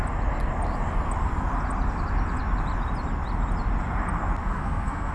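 Steady rumbling outdoor background noise with no distinct events, and a single faint click near the end.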